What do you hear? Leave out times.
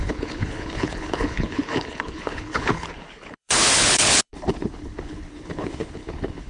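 Mountain bike clattering and rattling over a rocky gravel trail, tyres crunching on loose stones with irregular knocks from the bike.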